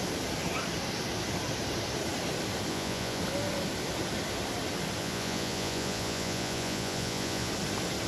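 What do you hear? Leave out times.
Steady, unbroken rush of a small waterfall pouring over a rock ledge into a pool.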